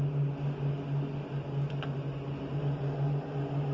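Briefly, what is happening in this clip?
Desktop PC's cooling fans running with a steady low hum, with a few faint clicks now and then.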